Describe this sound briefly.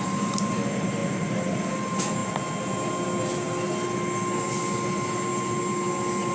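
Automatic car wash heard from inside the car: water spraying over the windshield and glass while the wash machinery runs with a steady whine, cloth strips sweeping across the car.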